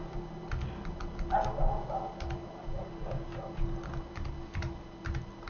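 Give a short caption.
Typing on a computer keyboard: a run of irregular keystroke clicks over a faint steady hum.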